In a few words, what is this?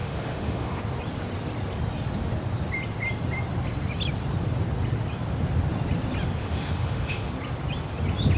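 bird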